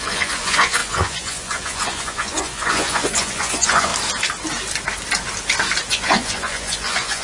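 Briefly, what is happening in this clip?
An Irish Setter bitch eating soft food from a steel bowl, with quiet, irregular smacking and lapping clicks, and a few small squeaks from her newborn puppies.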